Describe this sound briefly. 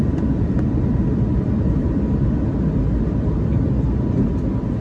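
Cabin noise of a Boeing 717 climbing out just after takeoff: the steady, loud, low rumble of its Rolls-Royce BR715 turbofans at climb thrust and the airflow past the fuselage, with a faint steady whine above it.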